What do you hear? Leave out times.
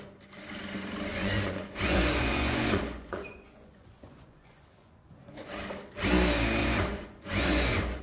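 Industrial single-needle lockstitch sewing machine stitching silk blouse fabric in short runs.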